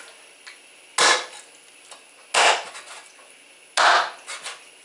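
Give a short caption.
Kitchen knife chopping a poached chicken into pieces on a wooden cutting board: about a dozen sharp knocks at uneven intervals, with quieter knife and meat handling sounds between them.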